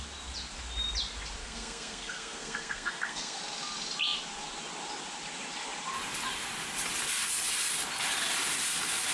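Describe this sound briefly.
Rain easing off to light patter and dripping, with a few short, faint bird chirps.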